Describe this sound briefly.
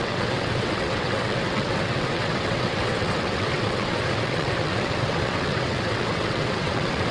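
Small waterfall pouring over boulders into a shallow rocky stream, giving a steady, even rush of water.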